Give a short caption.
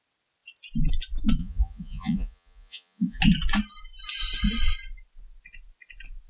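Irregular clicking of a computer mouse and keyboard, in scattered clusters with short quiet gaps.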